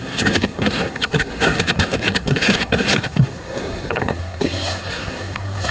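Small clicks, taps and scrapes of plastic as a hand works the under-dash trim panel loose in a car's passenger footwell, with one sharper knock about three seconds in.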